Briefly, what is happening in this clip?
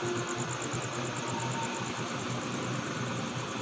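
A steady mechanical hum and hiss from a running motor.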